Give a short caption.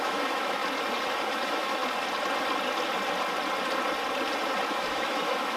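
Shallow mountain stream running over rocks, a steady rush of water.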